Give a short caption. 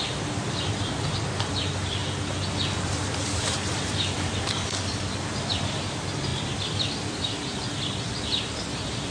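Small birds chirping in short, repeated calls, over a steady low hum.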